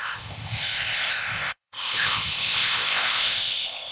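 Yam pieces frying in spiced oil in a hot cast-iron kadai, sizzling as a spatula turns them. After a brief cut, water poured into the hot pan sets off a loud steam hiss that eases after a second or two.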